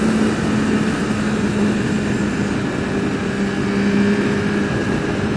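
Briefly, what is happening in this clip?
Sport bike engine running while riding, with wind and road noise.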